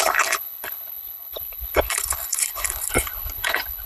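Plastic packet of henna powder rustling and crinkling as it is handled. There is a short rustle at the start, then scattered rustles and light clicks from about two seconds in.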